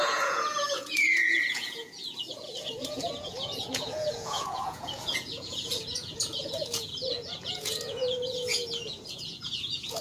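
Chickens clucking and small birds chirping, with one loud, falling bird call about a second in. Close crunching and chewing of crispy fried fish and raw lettuce runs underneath.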